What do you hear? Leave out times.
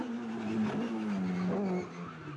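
Rally car engines revving hard, several cars in turn, including a Lada saloon, a Suzuki Swift and a BMW 3 Series. The pitch climbs and drops repeatedly through gear changes and lift-offs, with tyres skidding on the loose surface. The sound changes abruptly several times as one car gives way to the next.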